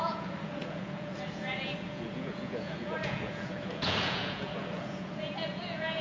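Short voices calling out in a large indoor hall over a steady hum, with a few faint sharp knocks and a louder noisy burst about four seconds in.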